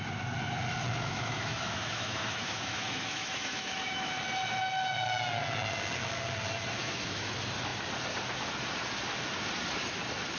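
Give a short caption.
An HGMU-30 diesel locomotive sounds its horn as the express approaches.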